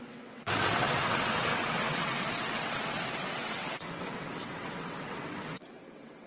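Car traffic on a wet street: a loud, steady rush of tyre spray with a low engine hum starts abruptly, then drops to a quieter rush about four seconds in, and fainter still near the end.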